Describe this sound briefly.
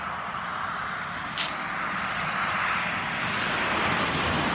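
A distant passing vehicle: a steady rushing noise that grows slowly louder.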